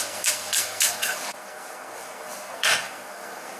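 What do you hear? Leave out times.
Cleaver chopping scallion whites and garlic on a round end-grain wooden chopping board, mincing them fine.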